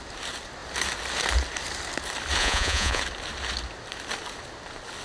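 Footsteps crunching through dry leaf litter and twigs on the forest floor, an irregular run of crackles that is loudest around the middle and dies away near the end.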